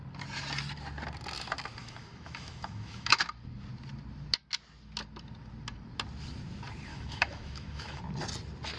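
Plastic housing parts of a Polaris 3900 Sport pool cleaner head being handled and pushed together by hand: scattered clicks and knocks, the loudest about three seconds in, over a low steady hum.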